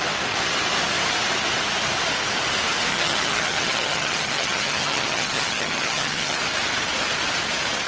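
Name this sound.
firecrackers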